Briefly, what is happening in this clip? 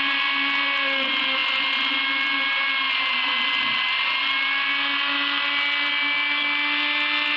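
Dremel rotary tool spinning an abrasive-impregnated rubber polishing bit inside the slot of a Crosman pump air gun's tube.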